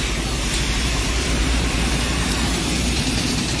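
Motorcycle ride through road traffic, heard from the pillion: a steady, loud low rumble of engine and road noise, with trucks and motorbikes passing close by.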